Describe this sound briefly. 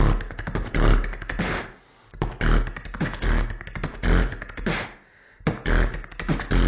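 Solo beatboxing into a handheld microphone.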